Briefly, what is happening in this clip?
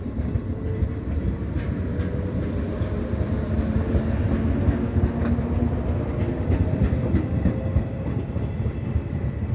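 A 113 series electric multiple unit pulling away from a station.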